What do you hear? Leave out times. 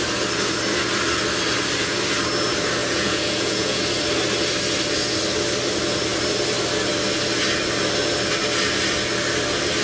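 A sandblasting gun in a blast cabinet, blasting rust off the stamped steel frame half of an old Daisy airgun.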